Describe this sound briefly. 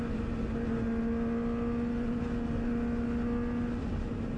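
Kawasaki ZX-6R (636) inline-four sportbike engine and exhaust running at steady cruising speed, heard from the rider's seat.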